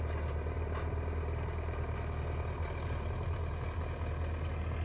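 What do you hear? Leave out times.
MTZ-50 tractor's four-cylinder diesel engine running steadily under load while pulling an 18-disc harrow through dry soil.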